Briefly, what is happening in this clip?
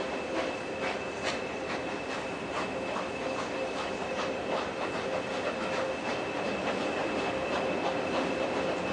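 Heritage train coaches rolling out of a station.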